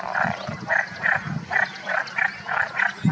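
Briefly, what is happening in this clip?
A chorus of pond frogs calling continuously in fast, chattering croaks.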